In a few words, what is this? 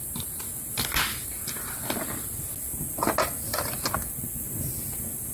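tray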